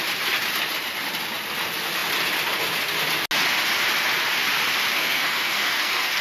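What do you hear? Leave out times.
Hailstones and heavy rain pelting down onto wet concrete and foliage: a loud, dense, steady hiss of impacts.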